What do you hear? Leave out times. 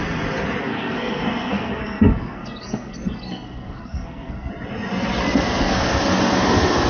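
Street traffic.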